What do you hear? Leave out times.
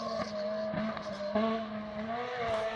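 Rally car engine on a gravel forest stage, heard from a distance as it comes up the road, its note rising and falling with throttle and gear changes.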